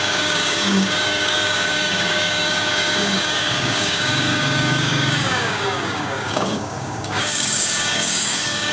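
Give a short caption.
Wood lathe running with a steady motor whine while a hand-held gouge cuts into the spinning wooden spindle, scraping off shavings.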